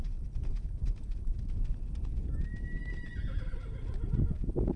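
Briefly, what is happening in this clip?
Hoofbeats of a Quarter Horse loping on arena sand, over a steady low rumble.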